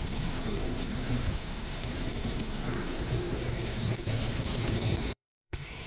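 Vegetable pakoras in gram-flour batter deep-frying in hot oil in a wok: a steady bubbling sizzle with many fine crackles. It drops out for a moment near the end.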